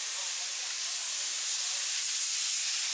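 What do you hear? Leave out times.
Steady hiss of street traffic noise, heavily high-pass filtered and amplified so that its low end is cut away, with a faint muffled voice underneath.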